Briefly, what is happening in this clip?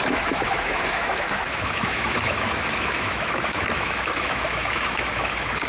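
Steady running water.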